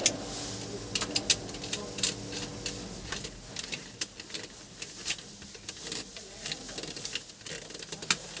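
Light clicks and scrapes of a small screwdriver and a copper wire being worked into the screw terminals of plastic modular switches. A steady low hum sits under it and fades about three seconds in.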